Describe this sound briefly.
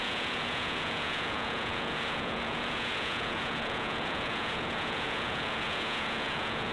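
Motor of a radio-controlled Wilga model airplane, picked up by its onboard camera: a steady hum under a loud, even rushing noise.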